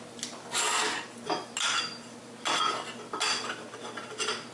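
Tape measure and black shaft tubes handled on a wooden tabletop: a series of sharp clicks and light knocks, with a short scrape about a second in.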